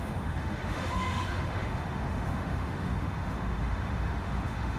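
Steady low rumble of city traffic, with a brief high-pitched tone about half a second in.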